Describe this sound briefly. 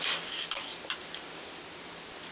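Metal clicks and clinks from a Stanley No. 113 compass plane being handled and adjusted, its flexible steel sole and linkage knocking and tapping.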